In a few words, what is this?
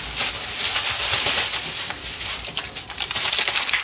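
plastic bag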